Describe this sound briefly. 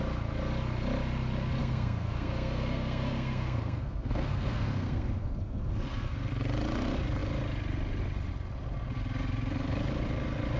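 KTM 690 Enduro's single-cylinder engine running under way off-road, its pitch rising and falling with the throttle, over a steady rush of wind noise.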